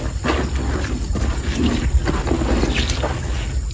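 Hands scooping wet gravel and muddy water into a gold pan in a shallow stream pool, with short scrapes and splashes about once a second over a steady low rumble of running water.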